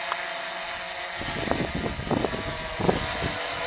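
DJI Phantom 2 quadcopter's propellers humming steadily overhead, with gusts of wind rumbling on the microphone from about a second in.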